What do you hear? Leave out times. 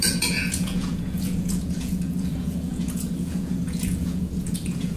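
Spoons and forks clicking and scraping on glass plates as two people eat noodles.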